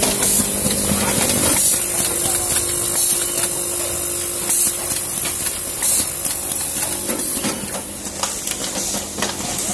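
Compressed air on an automatic screw-fastening machine hissing in four short, sharp blasts about a second and a half apart, over a steady machine hum.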